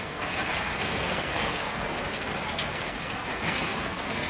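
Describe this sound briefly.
Rake of empty narrow-gauge steel clay wagons rolling along the track with a small steam locomotive, a steady rumble with many clanks and clicks from the wheels on the rails. The loco has uncoupled and the wagons are running on by themselves in a fly shunt.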